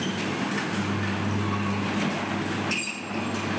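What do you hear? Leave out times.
Corrugated metal roller shutter rolling up, a continuous rattling clatter over a steady low hum.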